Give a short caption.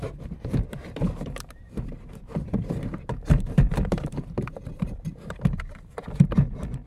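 Hands working on a car's plastic cabin blower motor housing under the dashboard: irregular plastic clicks, knocks and rattling.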